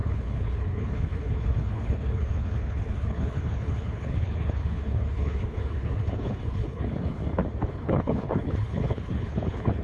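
Steady low rumble of a ferry under way, its engines and wind buffeting the microphone on deck, with a louder, rougher patch about seven and a half seconds in.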